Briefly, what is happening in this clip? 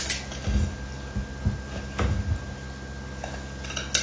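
A knife and a cake server tapping and scraping against a ceramic tart dish: scattered short clicks and soft knocks as a slice of soft, moist tart is cut free and worked out of the dish.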